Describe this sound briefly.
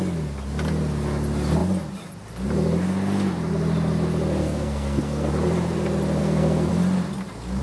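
Jeep Wrangler's engine working as it crawls up a rutted dirt trail, its revs rising and falling with the throttle and briefly dropping a few times.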